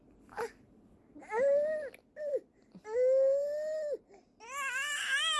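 A four-month-old baby fussing in short, high-pitched cries: a brief sound about half a second in, then several drawn-out cries, the longest about a second, and a last one that wavers up and down in pitch.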